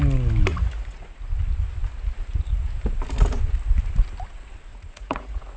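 Small boat on a river: a low rumble of water and wind with a few sharp clicks and knocks from fishing rods and gear being handled. A short falling hum, like a man's voice, in the first second.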